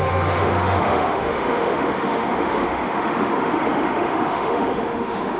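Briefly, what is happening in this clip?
Orion VII city transit bus running at the curb across the street, a steady drone of bus engine and passing traffic.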